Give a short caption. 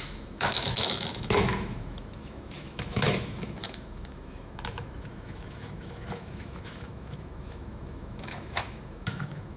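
Eggs being taken from a plastic carton and set one by one into the plastic racks of a two-tier electric egg boiler, with the plastic trays clacking into place: irregular sharp clicks and knocks.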